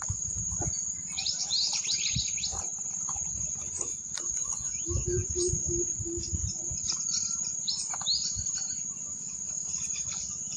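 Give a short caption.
Tropical forest insects droning at one steady high pitch, with birds chirping now and then. A low hooting call repeats in short runs.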